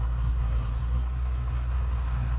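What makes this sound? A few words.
skid steer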